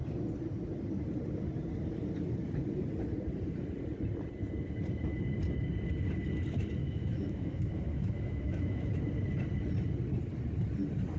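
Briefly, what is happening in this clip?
Southeastern electric multiple-unit trains running slowly over the rails: a steady low rumble of wheels on track, with thin high wheel squeal coming and going.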